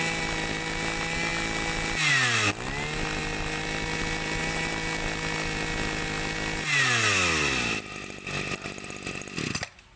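Small 26 cc two-stroke brush cutter engine held at high revs. It dips briefly about two seconds in, revs back up, then drops to idle about six and a half seconds in and cuts off near the end.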